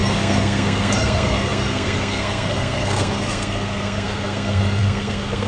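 Steady low hum of a shop interior's background noise, with a couple of faint ticks.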